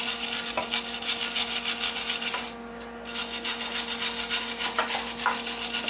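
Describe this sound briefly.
Hand wire brush scrubbing slag off a fresh flux-core weld on a transfer case bearing, in rapid back-and-forth scratching strokes.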